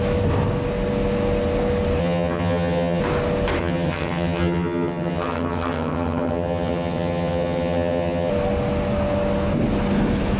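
A run of about seven sharp knocks, bunched between about two and six seconds in, as a stainless steel tank on castor wheels is pushed and turned on a wooden pallet. A steady mechanical hum runs underneath.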